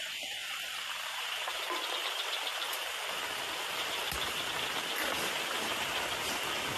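Heavy rain falling, a steady hiss, with one sharp click about four seconds in.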